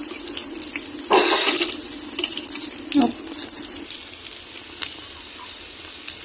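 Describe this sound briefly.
Banana fritters sizzling in hot oil in a four-well frying pan.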